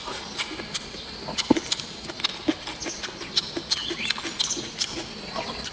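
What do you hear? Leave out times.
Close-up chewing: soft, irregular wet mouth clicks and smacks as food is chewed.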